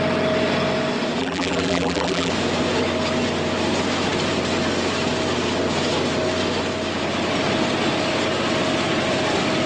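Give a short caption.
Compact tractor engine running steadily while pulling a grain drill across a worked field, with a strong steady hum.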